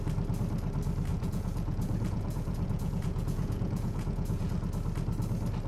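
A sailboat's inboard engine running steadily, with faint regular ticks over a constant low drone.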